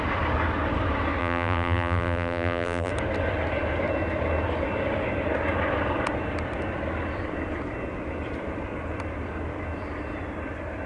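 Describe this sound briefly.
Amtrak Superliner passenger cars rolling past on jointed track.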